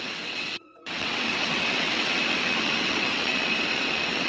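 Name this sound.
waterfall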